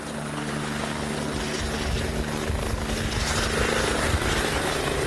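Twin-turbine Eurocopter EC145 rescue helicopter running on the ground with its rotor turning: a steady turbine hum under rotor noise, slowly getting louder.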